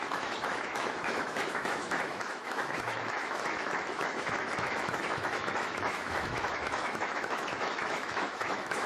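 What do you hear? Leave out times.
Audience applauding steadily: many hands clapping in a dense, unbroken patter.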